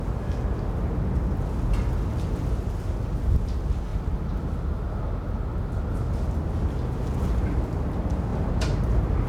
Punto Franco Nord, Trieste, Italy - derelict workshop, night, wind
wind heard within a abandoned workshop bulding at night
10 September 2013